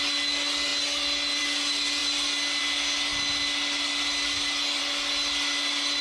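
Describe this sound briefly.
RIDGID 18V cordless handheld blower running at a steady full speed: a steady motor whine over the rush of blown air.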